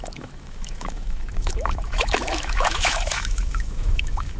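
Shallow seawater splashing and sloshing as a hand sweeps through it to lift a shell off the bottom, with irregular drips and splashes, the loudest around the middle. Raindrops patter on the water surface.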